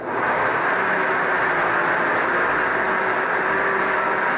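Ordinary household jug blender running, its motor chopping cubes of green mango in water into juice. It dips for a moment right at the start as the pulse is let go and pressed again, then runs steadily.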